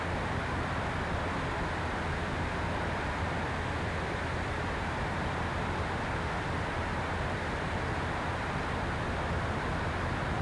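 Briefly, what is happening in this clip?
Steady rushing of air and propeller noise on a tail-mounted camera of an electric RC airplane in flight, even and unchanging throughout.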